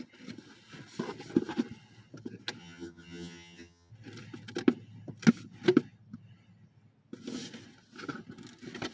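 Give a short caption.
Hands handling and opening a shipped package: irregular rustling, scraping and crackling of packaging.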